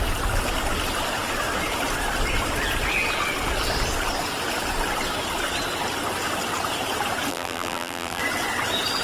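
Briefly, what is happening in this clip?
Steady rushing of running water, with a few faint short chirps above it.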